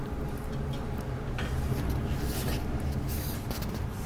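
Oxtail and carrot stew simmering in a stainless steel pan, with scattered soft crackles and pops over a low steady hum.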